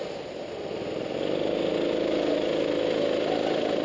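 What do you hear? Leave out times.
Go-kart engine heard from onboard, swelling and easing over and over as the kart accelerates along the straights and lifts off for the corners.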